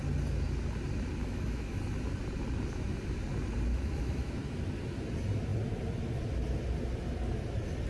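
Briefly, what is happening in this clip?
Steady road and engine noise of a moving car, heard from inside the cabin as a low, even rumble.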